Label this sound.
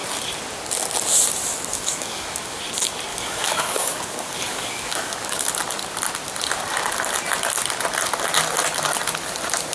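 plastic wrap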